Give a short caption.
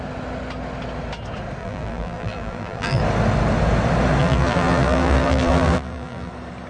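Fendt 724 Vario tractor's six-cylinder diesel engine running steadily under load.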